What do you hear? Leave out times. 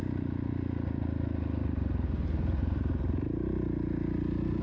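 Motocross dirt bike engine being ridden hard, its pitch rising and falling with the throttle and gear changes.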